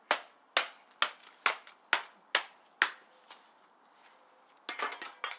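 A run of about eight sharp knocks, like hammer blows, evenly spaced at about two a second. Near the end comes a quicker cluster of clattering knocks.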